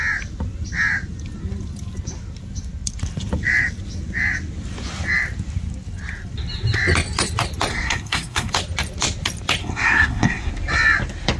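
A crow cawing repeatedly, single short caws spaced about half a second to a second apart. About halfway through, a quick run of sharp taps, about eight a second for nearly three seconds, is the loudest sound.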